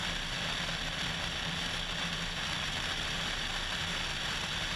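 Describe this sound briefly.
Cessna 172SP in flight: its four-cylinder Lycoming IO-360 engine and propeller running steadily at a constant power setting. Heavy wind rush over the externally mounted camera's microphone.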